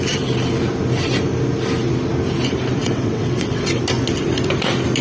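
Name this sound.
mop handle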